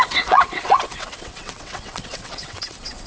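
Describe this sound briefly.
Plains zebra barking.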